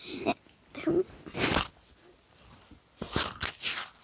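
Brief fragments of a voice, then short rustling knocks: one about halfway through and two close together near the end.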